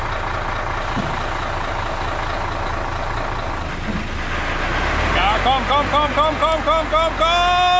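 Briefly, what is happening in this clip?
Mercedes-Benz Actros truck's diesel engine running steadily.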